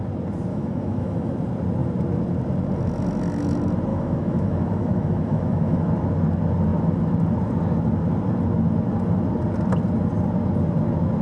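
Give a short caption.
Car driving slowly along a street, heard from inside: steady engine hum and tyre rumble on the road.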